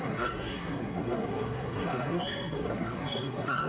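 Interior running noise of a TRA EMU500 electric multiple unit at speed: a steady rumble of wheels on the rails, heard inside the passenger car. Short high squeals come a few times in the second half.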